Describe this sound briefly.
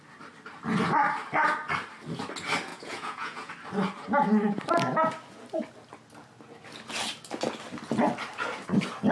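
Two dogs play-fighting at close range: growls and panting broken by several sharp barks.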